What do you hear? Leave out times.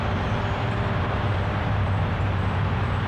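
Steady outdoor background noise: a low rumble under an even hiss, with no breathing heard.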